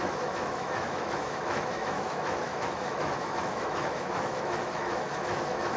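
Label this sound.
treadmill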